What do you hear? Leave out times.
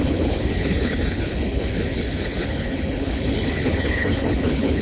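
Freight train cars rolling past at close range: a steady, loud rumble and clatter of steel wheels on the rails, with a thin high squeal that comes and goes.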